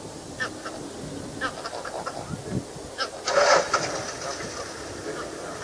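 Birds calling in the bush: a scatter of short, high calls, then a louder, harsh call lasting about half a second near the middle.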